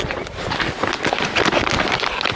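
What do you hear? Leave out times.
A walker's footsteps on a stony track, with irregular knocks and rustles.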